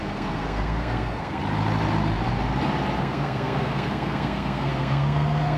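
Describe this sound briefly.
Turbo diesel engine of a Mitsubishi Fuso ten-wheel dump truck revving up and easing off several times as it tries to drive its rear wheels out of deep mud.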